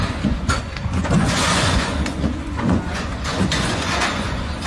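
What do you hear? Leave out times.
Hooves of long-horned cattle knocking on a stock trailer's ramp and floor as the animals walk off one by one, with the trailer rattling under their weight; irregular knocks throughout.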